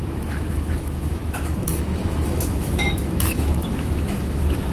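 Scattered light clinks and taps of dishes and utensils, a few sharp ones around two and three seconds in, over a steady low hum.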